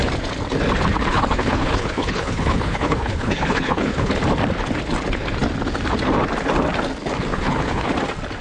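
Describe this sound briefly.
Mountain bike descending a loose, rocky trail: wind rushing over the camera microphone, tyres crunching over gravel and rock, and the bike rattling with many short knocks over the bumps.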